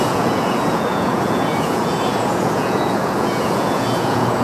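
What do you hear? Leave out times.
Steady outdoor background noise with small birds chirping faintly now and then.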